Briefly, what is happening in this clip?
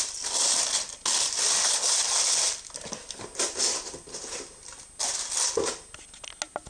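Tissue paper rustling and crinkling in several bursts as a football boot is unwrapped in its shoebox, with a few sharp clicks and taps between.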